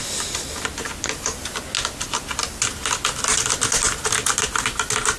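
Keystrokes on a Ducky Shine DK-9087S mechanical keyboard with Cherry MX Red linear switches: scattered presses at first, then a quicker, louder run of keystrokes in the second half.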